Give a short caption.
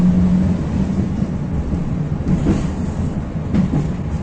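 71-623-02 (KTM-23) tram running along the track, heard from inside the passenger cabin: a steady low rumble and hum of the wheels and running gear.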